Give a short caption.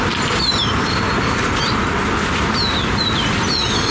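Outdoor ambience: small birds chirping in short calls over a steady faint background noise, with a few sharp clicks.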